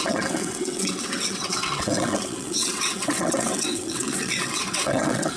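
KRUPS Aroma Control drip coffee maker brewing: irregular gurgling and sputtering as the heated water is pushed up to the filter basket, over a steady hiss.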